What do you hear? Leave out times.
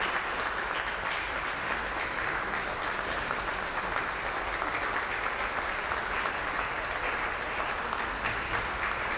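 An audience applauding steadily and loudly in a hall.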